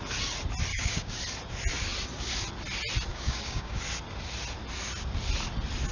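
Strong wind buffeting the microphone: an uneven rushing hiss that swells and fades in gusts over a low rumble.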